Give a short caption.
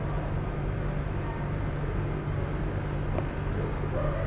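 Steady low hum of a stationary electric train's onboard equipment, heard from inside the car.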